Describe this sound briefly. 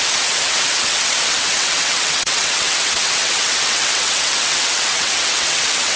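Loud, steady hiss of rushing wind and trail noise on the camera microphone as a mountain bike rolls fast down a dirt singletrack, with three brief dropouts.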